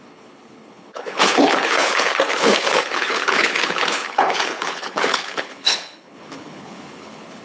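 Paper wrapping crinkling and rustling as a new motorcycle chain is unwrapped from it, with the chain's links clinking, for about five seconds starting a second in. A short, bright metallic ping about five and a half seconds in.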